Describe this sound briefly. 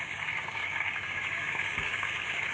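Flour-and-egg-coated crab deep-frying in a pot of hot oil.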